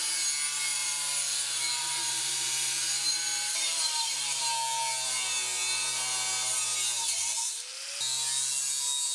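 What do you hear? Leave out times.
DeWalt angle grinder cutting through steel 3-inch exhaust pipe, a continuous loud grinding with the motor whine wavering under load.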